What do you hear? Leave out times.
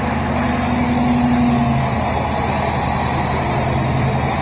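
Large diesel engine of a Liebherr PR 776 crawler dozer running steadily and loud.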